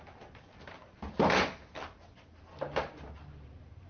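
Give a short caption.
A handful of sharp knocks and clunks at uneven intervals.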